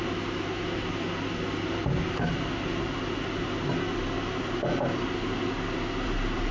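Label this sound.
appliance hum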